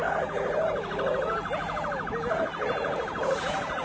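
Emergency vehicle siren sounding in a fast, evenly repeating warble, with people's voices over it.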